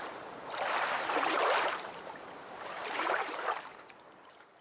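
Lake water lapping at the shore in slow, noisy swells, the strongest about one and a half seconds in and another near three seconds, fading out near the end.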